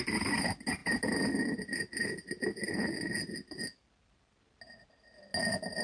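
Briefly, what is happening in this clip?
Glazed ceramic lid twisted and rubbed round on the rim of a ceramic jar.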